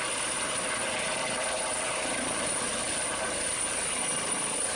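Eurocopter EC135 air-ambulance helicopter hovering close by: steady rotor and turbine noise with a thin high whine over it.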